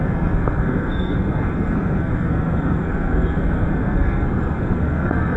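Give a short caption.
Steady low rumble of wind buffeting the camera's microphone on an open ground.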